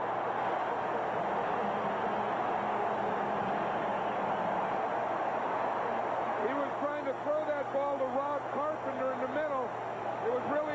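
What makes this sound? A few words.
crowd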